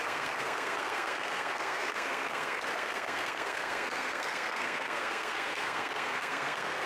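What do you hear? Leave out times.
A crowd of wedding guests applauding.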